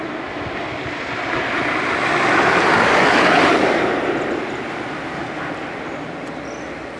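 A vehicle passing by: a broad rushing noise that swells to its loudest about three seconds in, then slowly fades away.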